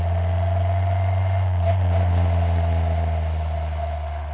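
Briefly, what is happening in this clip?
Skip Barber open-wheel formula race car's engine, heard from the cockpit at a slow pace on part throttle.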